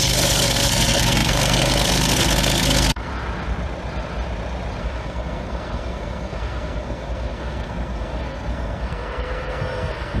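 Petrol-engined walk-behind floor saw running loud and steady at full speed, cut off abruptly about three seconds in. After that there is a quieter steady outdoor background, and near the end an ambulance engine rumbles as it drives up, with a brief wavering tone.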